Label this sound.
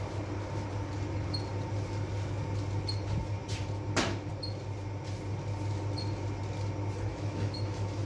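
dough sheeter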